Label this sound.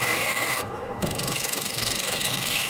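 wood lathe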